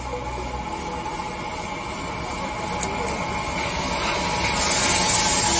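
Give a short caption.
Electroweld 15 kVA handheld resistance welder in seam welding mode, its copper electrode working a thin steel strip.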